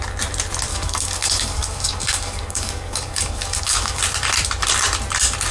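Foil wrapper of a Pokémon card booster pack being slowly and carefully peeled open by hand: irregular small crinkles and clicks, over a low steady hum.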